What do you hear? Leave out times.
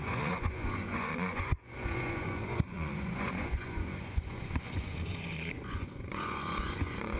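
Racing quad (ATV) engine revving hard, its pitch climbing and falling again and again as the rider accelerates and backs off around the track, heard close up from the rider's helmet. The engine sound drops out sharply and briefly a few times.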